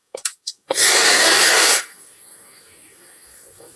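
Hair dryer switched on: a loud even rush of air for about a second, then an abrupt drop to a faint high hiss. A few light clicks come just before it starts.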